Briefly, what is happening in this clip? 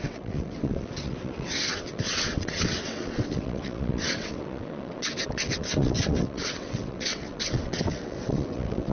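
Small hand trowel scooping and scraping damp beach sand in repeated short strokes, with wind rumbling on the microphone.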